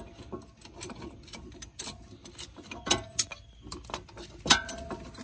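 Scattered metal clicks and clinks as a steel C-clamp is fitted over a disc brake caliper and its screw adjusted, with a few sharper knocks of metal on metal.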